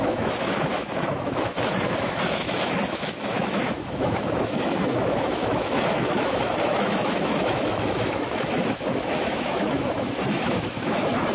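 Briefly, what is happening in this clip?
Wind buffeting the microphone of a camera on a moving bicycle, an uneven rushing rumble mixed with the noise of tyres on the road surface.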